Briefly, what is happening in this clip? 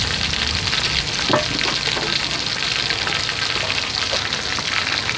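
Salmon fins deep-frying in a wok of hot oil: a steady bubbling sizzle.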